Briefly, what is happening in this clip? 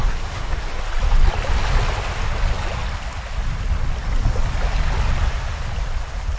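Sea water washing in waves.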